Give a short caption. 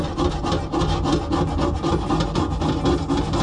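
Timber being worked by hand with a saw or rasp.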